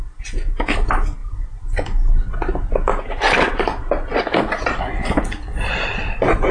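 Folded paper instruction leaflets being handled and leafed through: an irregular run of crinkles and rustles with light taps.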